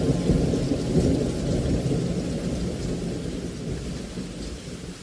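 Rain falling under a low rumble of thunder, fading out over the last couple of seconds.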